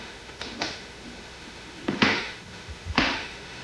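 A hand slapping a man's chest through his shirt, performed as a foley effect for a hand hitting a chest: two faint taps just under a second in, then two firm hits about a second apart.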